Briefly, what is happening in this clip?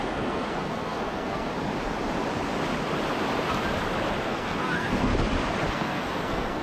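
Whitewater rushing and churning around a kayak running a creek rapid, a steady roar of moving water with occasional low thumps.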